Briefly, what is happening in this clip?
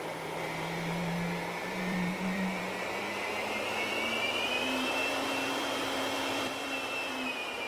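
Handheld electric air blower running through a speed regulator.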